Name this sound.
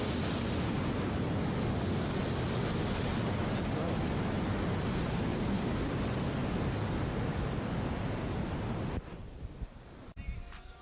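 creek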